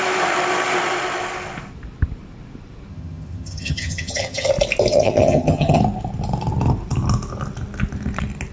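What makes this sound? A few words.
blender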